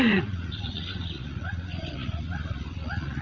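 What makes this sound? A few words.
wild animal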